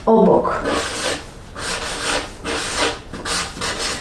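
Felt-tip marker scratching across flip-chart paper in a series of short separate strokes as a word is handwritten. A brief vocal sound comes just after the start.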